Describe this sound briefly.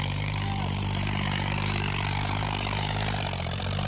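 Tractor diesel engine working hard under heavy load as it drags a sandbag-weighted cultivator through soil.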